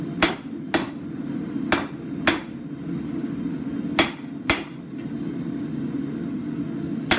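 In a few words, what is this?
hammer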